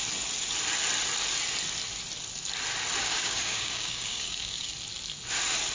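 Very hot cooking oil poured from a frying pan onto crushed bird's-eye chillies and garlic, sizzling hard. The sizzle eases a little, then flares again briefly about five and a half seconds in as more oil goes on.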